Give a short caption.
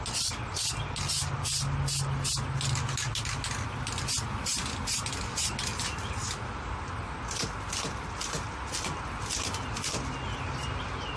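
Aerosol spray paint can hissing in many short bursts.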